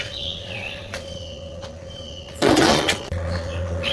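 Songbirds chirping in the background, with a short, sharp clatter about two and a half seconds in.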